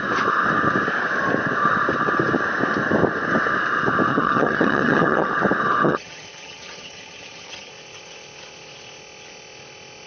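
Stainless-steel percolator coffee pot perking on a camp stove: a steady hiss with rapid bubbling pops. It cuts off suddenly about six seconds in, leaving quiet room tone.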